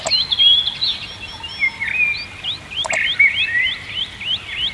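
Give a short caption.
Nature ambience of high, rapid chirps and short falling trills from small animals, continuing throughout.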